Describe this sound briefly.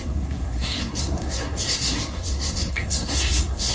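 Eating rice by hand from a brass plate: fingers mixing and scooping rice against the metal, with chewing and wet mouth sounds. Short sharp clicks and knocks throughout.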